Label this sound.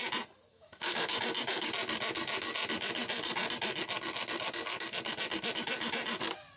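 file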